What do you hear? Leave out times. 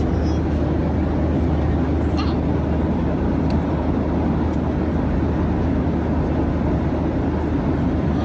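Steady low drone of an airliner cabin: engine and air noise at an even level throughout. Over it, a toddler's short high-pitched squeals rise and fall several times.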